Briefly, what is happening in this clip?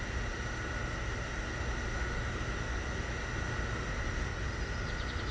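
Fuel pump running steadily while fuel is dispensed.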